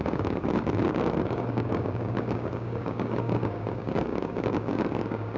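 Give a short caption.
Loud fireworks display in a continuous barrage: rapid, overlapping bangs of launching rockets and bursting shells with crackle, and no pause.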